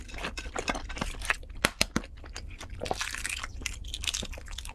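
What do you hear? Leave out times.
Close-miked eating sounds: eggshells cracking and crackling as they are picked off by hand, with chewing of the peeled eggs in between.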